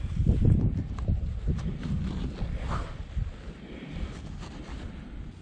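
Rubbing and rustling of soil-caked gardening gloves close to the microphone as a freshly dug coin is rubbed clean, over a low, uneven wind rumble on the microphone.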